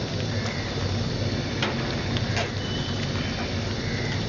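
Hot oil sizzling steadily with small crackles, and two sharp pops about two seconds in.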